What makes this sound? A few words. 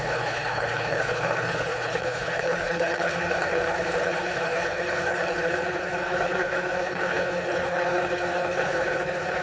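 drone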